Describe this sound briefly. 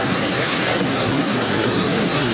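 Ocean waves washing, a steady rushing noise.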